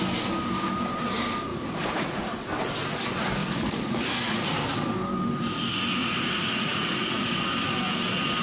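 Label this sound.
hydraulic elevator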